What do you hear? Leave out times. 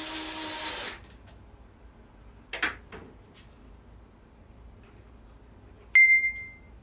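A small electric motor appliance runs steadily with a low hum and a higher whine.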